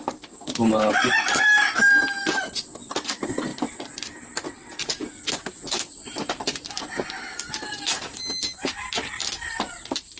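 A rooster crows once, about a second in, one call of roughly two seconds and the loudest sound here. Throughout, mahjong tiles click and clack as they are picked up, arranged and set down on the table.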